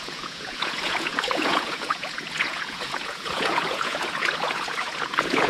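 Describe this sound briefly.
Someone wading through a shallow ford.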